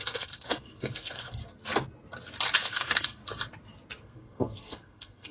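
Trading cards being handled and flipped through: bursts of rapid light clicks and rustles, thinning out to a few scattered single clicks in the second half.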